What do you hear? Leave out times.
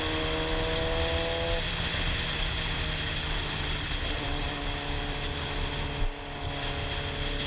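Inline-four engine of a Yamaha sportbike running on the road.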